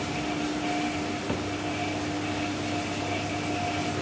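Steady low kitchen background hum with a faint even hiss and two faint steady tones, like an appliance or fan running; no sharp events.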